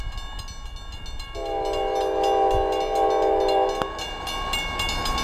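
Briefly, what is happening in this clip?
Union Pacific diesel locomotive's air horn sounding a series of long blasts and one short blast as the freight train approaches the grade crossing.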